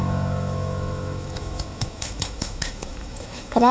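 The karaoke backing track's last sustained chord fades away. About two seconds in come five quick, sharp clicks, roughly a fifth of a second apart, which sound like close handling noise on the microphone. A young woman's voice begins near the end.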